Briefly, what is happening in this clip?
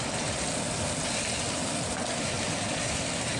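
Meat frying in a pan on the stovetop: a steady sizzle over the even drone of the range hood fan, with a few light clicks of tongs.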